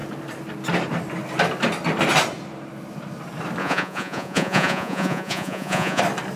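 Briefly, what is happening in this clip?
A steady engine hum with irregular knocks and clattering of debris over it.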